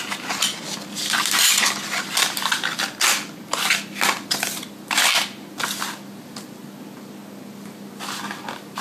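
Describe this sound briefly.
Plastic packaging of a tire valve cap set being handled and opened.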